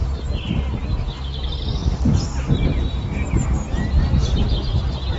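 Small songbirds chirping and trilling, high and intermittent, over a low steady rumble.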